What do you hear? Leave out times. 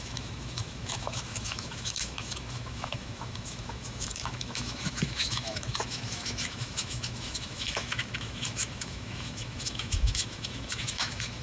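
Origami paper being folded and creased by hand: faint, irregular crinkling and small crackling snaps of the sheet.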